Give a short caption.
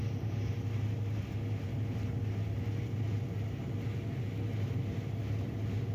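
Case IH 5140 Axial-Flow combine running steadily while harvesting corn.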